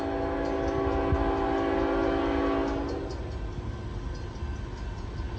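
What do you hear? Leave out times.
Air horn of CSX ET44AH locomotive 3301, leading a freight train, sounding a series of blasts as the train approaches and passes: three long blasts with several short ones between. Under the horn, the low rumble of the locomotives and the train on the rails grows louder as it comes near.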